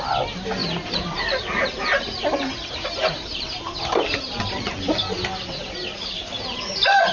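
Chickens clucking around a village yard, many short chirping calls throughout, then a rooster crows loudly near the end.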